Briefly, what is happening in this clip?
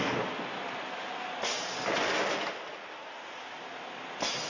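A potato weighing and packing machine is running, with potatoes clattering along its conveyor.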